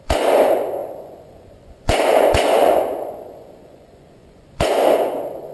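Browning Buck Mark .22 LR pistol firing six shots: one, then a quick pair about two seconds in, then three more in the second half. Each sharp crack trails off in an echo lasting about a second.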